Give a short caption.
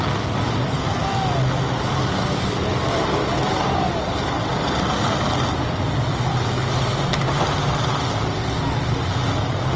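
Many demolition derby cars' engines running at once, a loud, steady, dense din with a low rumble underneath.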